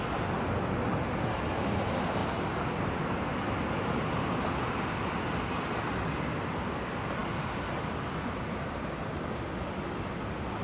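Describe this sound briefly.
Steady road traffic noise from cars passing on a busy highway: a continuous rush that swells and eases a little as vehicles go by.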